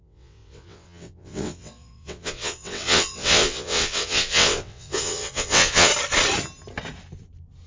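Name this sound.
window demolition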